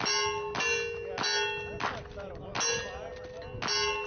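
Steel shooting targets struck by gunfire in quick succession, about six hits, each one clanging and ringing out with a metallic tone before the next.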